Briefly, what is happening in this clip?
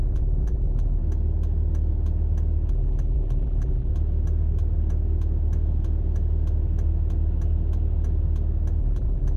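A stopped vehicle's engine idling with a steady low hum, heard from inside the cab.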